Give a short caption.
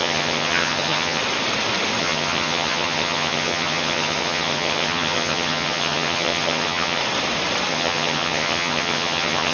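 Small rocky mountain creek running over rocks: a steady, even rush of water.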